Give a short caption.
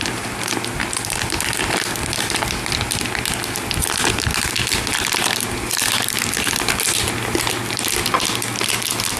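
Clear plastic drink packaging being cut with scissors and handled.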